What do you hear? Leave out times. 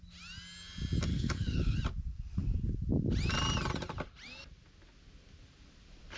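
Cordless drill driving screws into 2x4 framing lumber: three short runs of motor whine, each rising in pitch as it spins up, with knocks of the boards being handled between them.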